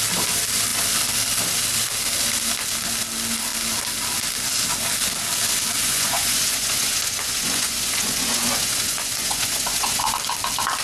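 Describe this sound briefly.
Sliced ham sizzling in a nonstick frying pan while wooden chopsticks stir it.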